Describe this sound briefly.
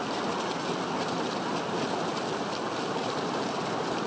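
Small mountain stream cascading over rocks in a steady, unchanging rush of water.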